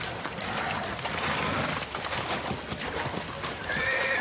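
Several horses walking through shallow swamp water, their hooves clopping and splashing irregularly. About four seconds in, a horse gives a short whinny.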